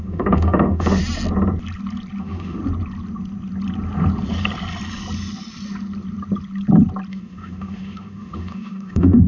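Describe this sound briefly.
Knocks, clicks and rustling as fishing rods and reels are handled on a sit-on-top fishing kayak, over a steady low hum, with a few short hissing bursts.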